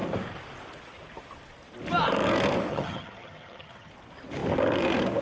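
Trainera crew rowing in rhythm: three strokes about two and a half seconds apart, each marked by a short shouted call and a rush of water and oar noise that fades before the next stroke.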